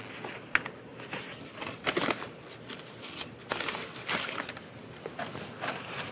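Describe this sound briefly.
Scattered light clicks and rustles, with a few louder knocks among them.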